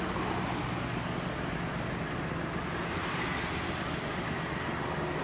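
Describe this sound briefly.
Street traffic with cars driving past close by and an articulated tram running along the street.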